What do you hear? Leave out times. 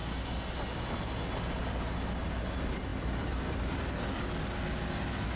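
Steady street traffic: engines of cars and other vehicles running, with a constant low hum.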